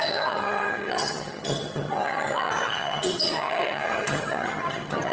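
Indoor volleyball rally in a gymnasium: several sharp smacks of hands and arms striking the ball, between voices calling out across the hall.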